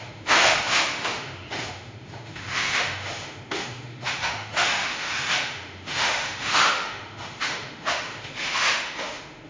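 An 8-inch putty blade scraping wall putty across a plastered wall in repeated strokes, about one a second.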